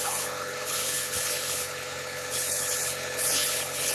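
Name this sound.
spray gun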